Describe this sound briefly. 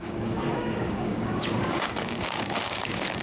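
Supermarket background murmur with faint voices.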